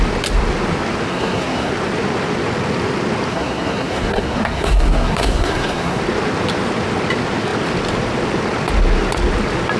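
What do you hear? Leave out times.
Steady outdoor background hiss.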